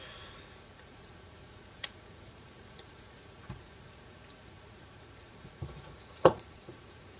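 Sparse clicks and taps of small wooden model-kit parts being handled and pressed into place, with one sharp, much louder click near the end.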